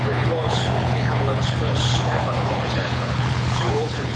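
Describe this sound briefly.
Radial piston engines of Douglas C-47/DC-3 Dakotas running as the twin-engined aircraft roll past on grass one after another: a loud, steady low drone with propeller noise.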